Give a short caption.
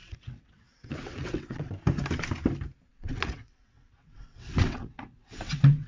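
Someone rummaging through belongings: a dresser drawer sliding open and shut, and objects knocked, shifted and rustled.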